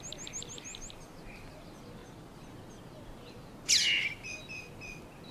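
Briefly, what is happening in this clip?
Songbirds singing: several bursts of rapid, high trills and chirps, with quieter calls between them and a faint steady hiss beneath.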